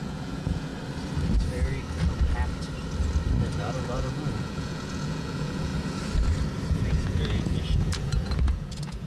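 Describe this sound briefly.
Handheld camera microphone bumping and rubbing against soft cargo bags and clothing as it is squeezed through a packed space-station module: irregular low thumps and rustling over a steady hum.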